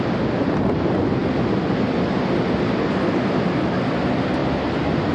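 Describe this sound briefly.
Loud, steady rush of an EF5 tornado's winds at close range, with wind buffeting the microphone.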